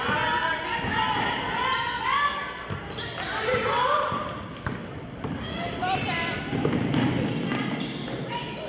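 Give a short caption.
Basketball dribbled on a hardwood gym floor during play, with a steady run of untranscribed voices from players and coaches throughout.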